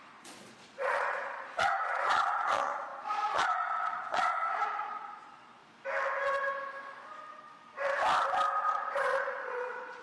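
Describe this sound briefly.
Small dogs barking over and over, in bouts that start suddenly and trail off, with sharp clicks in between.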